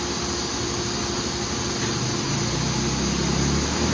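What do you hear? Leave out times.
2019 Polaris Sportsman 570's single-cylinder engine running under load on a chassis dyno.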